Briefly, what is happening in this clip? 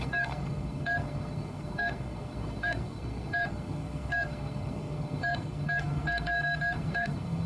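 Nokia 918 analog mobile phone's keypad beeps: short, identical beeps, one per keypress, some single and some in quick runs of three to six, as its menus are stepped through. A few sharp clicks and a faint steady tone sit underneath.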